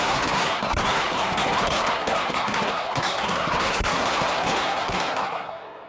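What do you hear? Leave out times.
Many pistols firing together on a firing line, the shots overlapping into a dense crackle.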